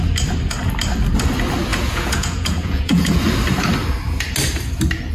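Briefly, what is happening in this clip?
Consew long-neck walking-foot industrial sewing machine being worked by hand while its thread is set up: a long run of small, irregular clicks and ticks from the mechanism and thread, thinning out later.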